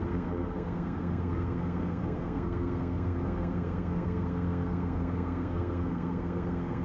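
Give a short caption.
Light single-engine propeller plane's piston engine and propeller running steadily at takeoff power during the climb-out.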